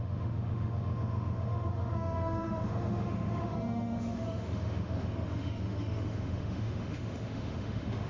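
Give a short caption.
Union Pacific diesel locomotives pass with a heavy engine drone and a whine that falls in pitch. The double-stack container cars behind them roll by with steady wheel-on-rail noise, clicking over rail joints, and a few brief wheel squeals later on.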